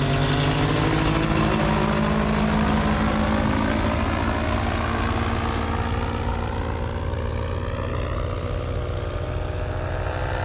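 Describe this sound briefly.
Paramotor engine and propeller droning steadily in flight.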